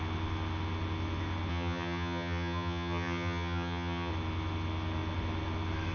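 Steady electrical hum with hiss underneath, unchanging and with no distinct events.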